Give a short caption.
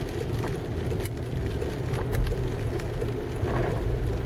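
Inside a moving car on rain-wet roads: a steady engine drone under the hiss of tyres on the wet surface, with the engine note shifting a couple of times and a few faint clicks.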